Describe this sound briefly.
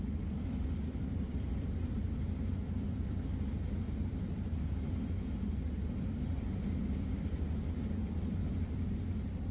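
Manly ferry's engines running under way, a steady low drone, with the rush of the churning wake behind the stern.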